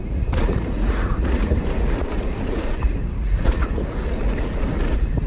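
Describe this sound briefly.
Mountain bike descending a wet, muddy trail at speed: wind rushing over the microphone with the hiss and rumble of tyres through mud, and scattered knocks and rattles from the bike over rough ground.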